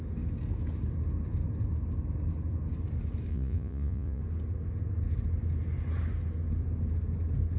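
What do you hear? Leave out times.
Steady low rumble of a car driving on the road, engine and tyre noise heard from inside the moving car's cabin.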